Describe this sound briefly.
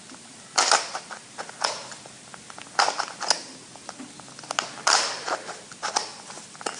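Plastic twisty puzzle cube being turned quickly to scramble it: irregular sharp clicks and clacks as its layers snap into place.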